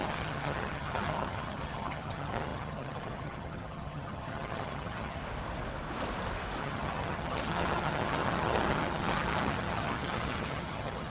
Wind, Waves, Small pier
Sony PCM D50